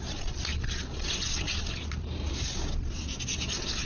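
Crunchy gym chalk loaded with glitter being crushed, a crisp crackling scrape broken by a few sharp snaps, one of them about half a second in.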